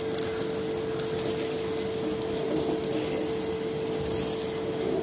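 Pancake batter cooking quietly in a nonstick frying pan: a faint hiss under a steady hum, with a few light ticks.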